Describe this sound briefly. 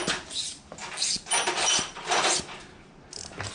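Hand tools and metal parts clattering and scraping as they are handled, in a run of short bursts, some with a bright metallic clink.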